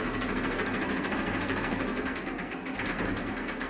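Massey Ferguson 241 DI tractor's three-cylinder diesel engine idling steadily.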